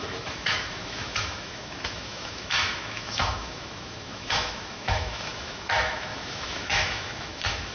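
Axe or hatchet chopping wood some way off: about ten sharp, single strikes at an uneven pace of roughly one a second, each fading quickly.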